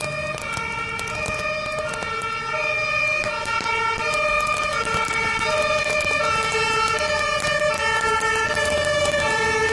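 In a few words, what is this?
siren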